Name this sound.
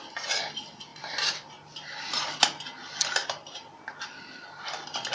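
spoon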